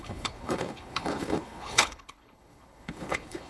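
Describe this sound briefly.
Irregular clicks, knocks and rattles as a Honda Odyssey's unbolted power liftgate motor is worked loose and lowered out of its mount against the surrounding trim and brackets.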